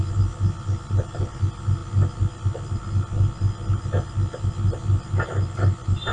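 Low hum throbbing in a regular beat about three times a second, with a few soft clicks near the end.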